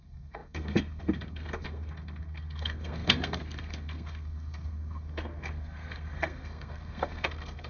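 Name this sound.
sailboat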